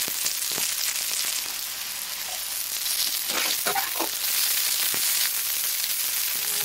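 Gnocchi sizzling in hot fat on a flat griddle pan, with a wooden spatula knocking and scraping against the pan as the pieces are turned, most of it about three and a half seconds in.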